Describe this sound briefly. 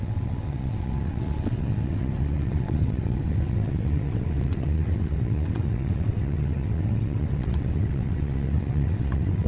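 Steady low rumble of a Boeing 787 Dreamliner's cabin in flight: engine and airflow noise heard from a window seat over the wing, with a faint steady tone through the first part.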